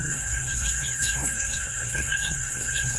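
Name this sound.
bird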